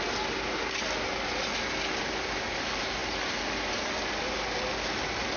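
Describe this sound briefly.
Steady mechanical hum and hiss, with a few short sharp knocks.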